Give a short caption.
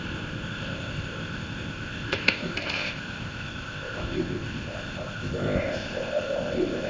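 Steady hum of diesel bus engines running at a town-centre bus stop, with faint voices of passers-by now and then.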